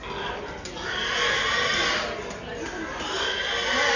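Show pigs squealing, in long shrill stretches about a second in and again near the end, over a constant murmur of crowd voices.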